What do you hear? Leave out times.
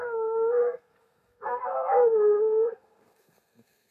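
Hunting foxhound baying on a wild boar hunt.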